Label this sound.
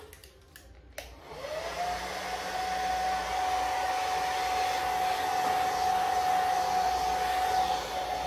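hair dryer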